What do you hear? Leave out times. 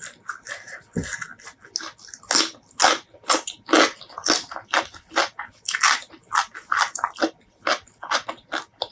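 Close-miked eating sounds.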